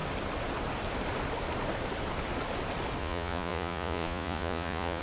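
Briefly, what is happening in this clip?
A steady, even rushing noise that never changes, with no distinct sounds within it.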